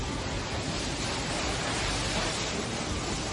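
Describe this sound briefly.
Self-serve car wash high-pressure wand spraying soapy water onto a car's body: a steady, even rush of spray that holds without break.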